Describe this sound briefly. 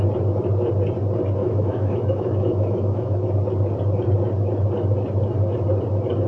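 A steady low hum with background noise at an even level, and a few faint light clicks as small plastic timer parts are handled.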